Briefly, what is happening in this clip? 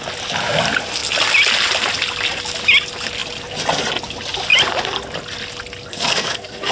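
African elephants drinking at a waterhole: irregular splashing and trickling of water as they draw it up in their trunks and squirt it into their mouths, over a faint steady hum.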